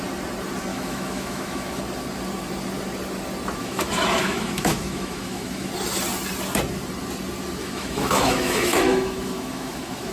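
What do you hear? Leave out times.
Steady machine hum from a CNC Swiss-type lathe and its shop surroundings. Over it, a few sharp knocks and clatters like enclosure doors or panels being handled.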